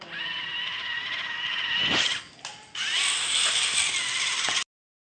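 Small electric motor and gearbox of a homemade RC toy tractor running as it drives, a steady high whine with gear chatter. It dips briefly about two and a half seconds in, starts again, and cuts off suddenly near the end.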